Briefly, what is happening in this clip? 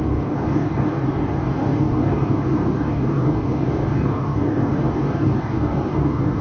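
Boeing 757-300 jet engine and airflow heard from a cabin seat over the wing during the climb: a steady, even drone with a low hum underneath.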